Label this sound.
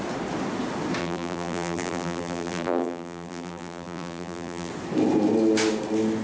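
chanting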